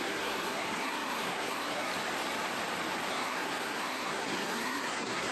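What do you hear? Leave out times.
Creek water pouring over a low rock spillway, a steady close-up rush of falling and splashing water.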